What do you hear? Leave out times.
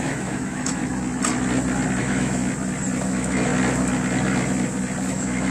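Small tilting-drum concrete mixer running, its motor giving a steady low hum while the concrete mix churns in the turning drum.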